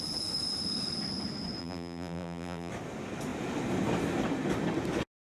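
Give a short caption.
Class 33 and Class 26 diesel locomotives running past, their engines and wheels loud on the rails.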